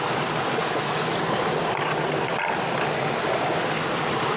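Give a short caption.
Steady rushing of a flowing stream, with a few sharp knocks or clicks now and then.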